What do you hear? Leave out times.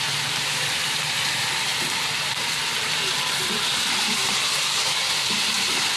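Raw chicken pieces sizzling in hot oil and ginger-garlic paste in a steel pot.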